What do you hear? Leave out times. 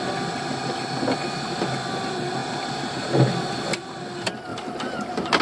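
Boat's pot hauler running with a steady whirring hum as it winds in the rope on a lobster pot.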